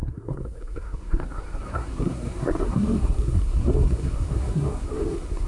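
A camera plunged into lake water with a splash, then held underwater: a muffled low rumble with scattered faint knocks, the higher sounds cut away by the water.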